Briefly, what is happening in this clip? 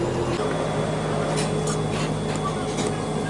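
A steady mechanical hum of kitchen machinery, with a few short sharp clicks and taps of a knife working on a plastic cutting board.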